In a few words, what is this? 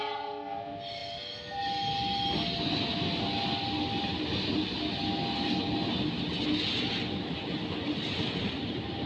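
freight train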